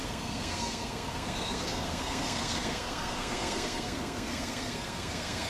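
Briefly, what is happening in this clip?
Double-stack intermodal well cars of a freight train rolling past at speed.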